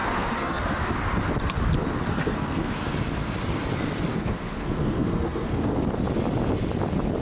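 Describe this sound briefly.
Wind noise rumbling on a moving bicycle camera's microphone, mixed with road traffic.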